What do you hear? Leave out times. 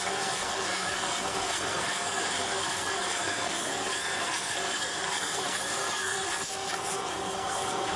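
A hydraulic stump grinder head spinning into a tree stump and shredding it into wood chips. It makes a steady grinding noise over the hum of the engine and hydraulics driving it.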